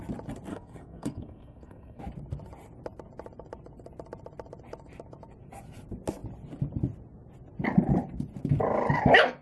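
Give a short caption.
Boston Terrier puppies barking in play.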